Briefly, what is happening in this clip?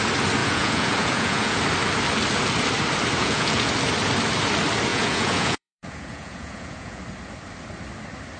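Water pouring from a pipe onto a small water-wheel pump and splashing off the wheel.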